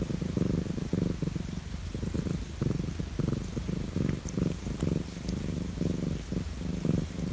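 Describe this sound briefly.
Calico cat purring steadily.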